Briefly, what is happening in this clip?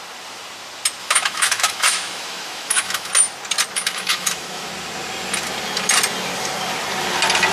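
Metal hand tools and sockets clinking irregularly against each other and the steel suspension parts while the upper ball joint nut is being fitted.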